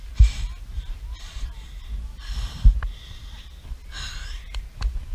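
Heavy breathing, about four breaths roughly a second apart, over a low rumble of wind on the microphone, with a sharp low thump about half a second in.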